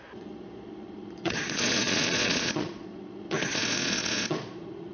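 MIG welder laying two short welding bursts, each about a second long, with a steady hum between them. The hiss and crackle of the arc stops and starts because the thin seam of the exhaust tube is being welded in little pulses so it won't blow a hole in it.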